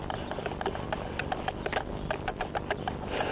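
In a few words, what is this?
handling noise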